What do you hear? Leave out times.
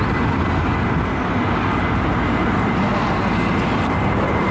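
Airbus A319 twin-engine jet on its takeoff roll at takeoff thrust: a steady rumble with a thin, high whine on top that creeps slightly upward in pitch.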